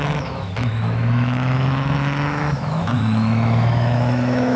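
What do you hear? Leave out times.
Diesel semi-truck engines at full throttle in a drag race launch.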